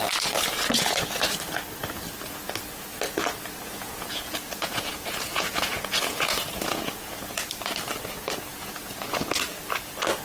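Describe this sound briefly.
Crinkling and tearing of a surprise egg's wrapper being opened.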